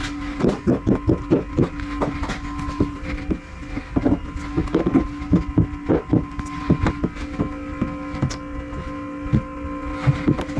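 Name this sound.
squeegee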